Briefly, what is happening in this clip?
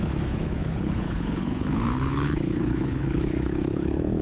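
Yamaha YZ250F four-stroke single-cylinder dirt-bike engine under hard riding, its pitch sweeping up and dropping back again and again as it is accelerated, shifted and rolled off.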